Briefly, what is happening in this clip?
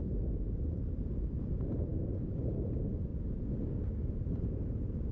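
Steady low rumble of a car driving, wind buffeting the microphone of a hood-mounted camera, mixed with road and engine noise.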